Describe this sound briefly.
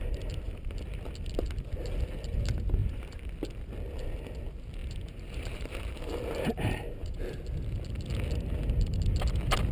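Mountain bike riding a dirt single-track, heard from the bike: a steady low rumble of tyres on the trail with many sharp clicks and rattles from the bike and loose ground.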